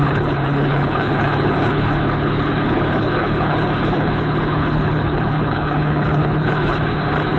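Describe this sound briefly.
CFMoto 650MT motorcycle's parallel-twin engine running steadily while cruising, heard from a camera mounted on the bike, with a constant rush of wind and road noise. Its pitch steps slightly up and down a few times as the throttle changes.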